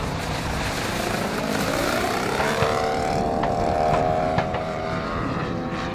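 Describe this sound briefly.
Petrol engine and propeller of a 50%-scale clipped-wing Piper Cub RC plane flying overhead.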